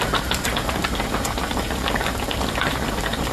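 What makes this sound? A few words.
noodle slurping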